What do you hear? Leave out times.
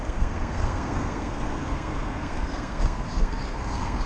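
Wind on the microphone and the steady rumble and rattle of a Lime hire bike rolling along a paved path.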